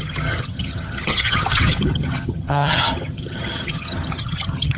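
Wet slush and crushed ice crackling and sloshing as a landed trout is handled beside an ice-fishing hole. A short exclamation falling in pitch comes a little before halfway through and is the loudest sound.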